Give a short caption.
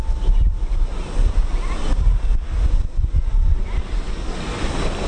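Wind buffeting the microphone in gusts, a heavy low rumble under a steady rushing hiss.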